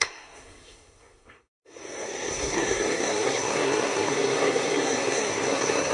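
A single click just after the start. About two seconds in, the inverter-driven electric motor of a shaper milling head, on newly fitted taper bearings, runs steadily with a hum and a high whine while an end mill cuts a brass bar.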